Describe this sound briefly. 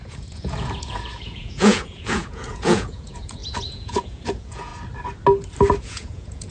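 Sharp knocks of a tool striking wood, about ten in irregular groups, some coming in quick pairs.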